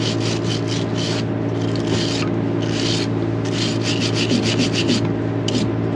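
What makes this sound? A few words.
scraping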